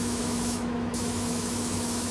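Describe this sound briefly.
DeVilbiss spray gun hissing steadily as compressed air atomises solvent basecoat, with a few brief breaks in the hiss. A steady low hum runs underneath.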